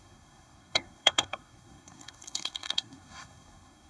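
Three light clicks of glassware being handled, then a short spell of soft wet crackling and splashing as the precipitate slurry is poured from a glass beaker into a paper-lined funnel.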